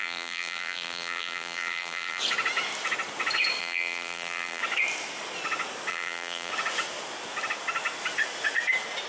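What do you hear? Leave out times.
Yellow-vented bulbul calling in short staccato notes, repeated throughout.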